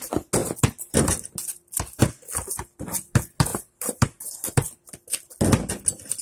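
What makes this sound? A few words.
basketball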